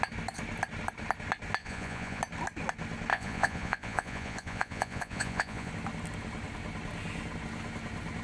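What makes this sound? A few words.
ore crushing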